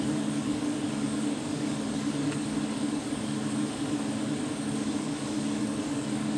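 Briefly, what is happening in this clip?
Steady mechanical hum from a running motor, with a slow regular pulse in it. A few light knocks from handling break in.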